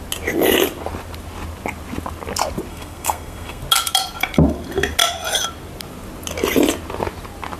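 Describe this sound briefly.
Close-up eating and drinking: sips from a glass of milky watermelon sharbat, a metal spoon clinking against the glass, and chewing of soft watermelon pieces, in irregular bursts.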